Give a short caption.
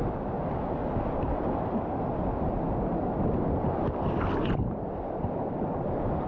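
Whitewater river rapids rushing steadily around a kayak, a dull, low roar of churning water.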